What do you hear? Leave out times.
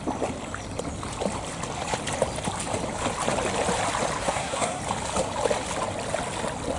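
Shallow sea water splashing and lapping as a dog wades through it, a steady run of small, quick splashes.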